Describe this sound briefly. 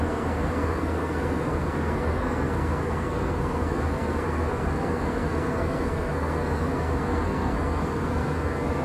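Steady in-flight cabin noise of an Airbus A321-211 jet airliner heard from a passenger seat: the even rush of engines and airflow, with a low hum and a faint steady tone above it.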